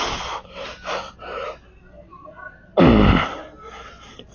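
A man's loud effort grunts while lifting weights: one at the start and another about three seconds in, each falling in pitch. Short, quick breaths come between them.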